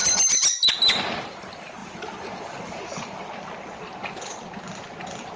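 Nias hill myna giving loud, high whistled calls for about a second and a half, the last one sliding sharply down in pitch, then a steady background hiss.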